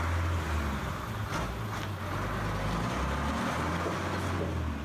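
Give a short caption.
Leyland Comet lorry's straight-six Leyland 400 Power Plus diesel engine running.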